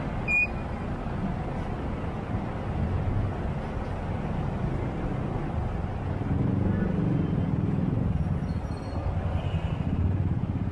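Motorcycle and car engines idling in stopped road traffic: a steady low rumble that grows louder in the second half, with a brief high chirp about half a second in.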